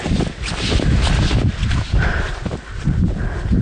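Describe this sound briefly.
Footsteps trudging through deep, wet, heavy snow, a soft thump with each step, over a low rumble of wind on the microphone.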